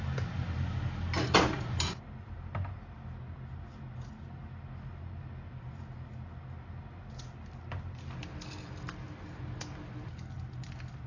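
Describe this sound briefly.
Home kitchen cooking sounds over a steady low hum: chopsticks scraping and knocking on a frying pan.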